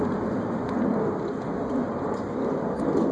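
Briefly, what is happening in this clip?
Wind buffeting the phone's microphone: a loud, uneven low rumble that swells and fades.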